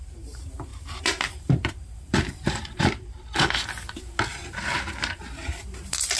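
A plastic feed scoop knocking and scraping in a plastic bucket, with horse grain pellets rattling, as a small child scoops grain. The sharp knocks and scrapes come irregularly, starting about a second in.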